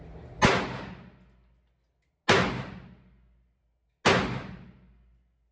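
Three single gunshots from a firearm, fired about 1.8 seconds apart, each followed by about a second of echo off the walls of an indoor range.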